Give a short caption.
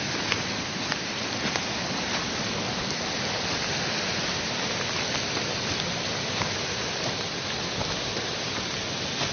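Steady patter of rain, with scattered sharper drops ticking through it.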